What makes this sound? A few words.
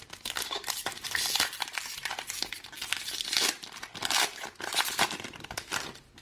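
foil wrapper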